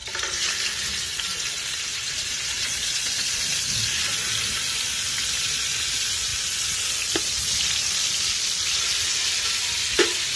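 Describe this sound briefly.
Whole fish frying in hot oil in a stainless steel pot.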